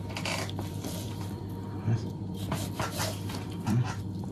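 Kitchen knife scoring the rind of a raw pork belly on a wooden cutting board: a handful of short knocks and scrapes, the loudest about two and four seconds in, over a steady low hum.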